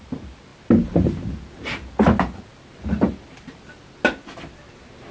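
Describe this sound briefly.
Cordless drill boring pocket holes into a board through a Kreg pocket-hole jig.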